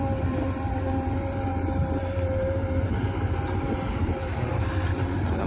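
XCMG XE215C crawler excavator's diesel engine and hydraulics running steadily under load as it digs and lifts a bucket of wet mud: a constant low rumble with a steady whine over it.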